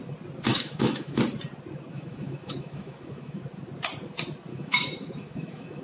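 Eggs tapped sharply against a hard edge to crack their shells: three quick taps, then two more a few seconds later, and a clink with a short ring about four and a half seconds in.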